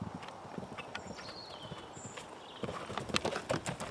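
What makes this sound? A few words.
horse hooves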